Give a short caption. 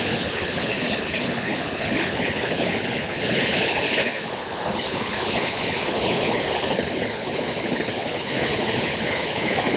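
Howrah Rajdhani Express passing at high speed.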